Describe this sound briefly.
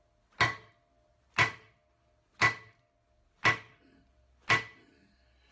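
Sledgehammer striking a lorry's cast steel front wheel hub seated in its brake drum.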